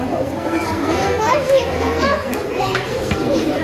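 Indistinct chatter of children's voices, with one short sharp click about two and a half seconds in.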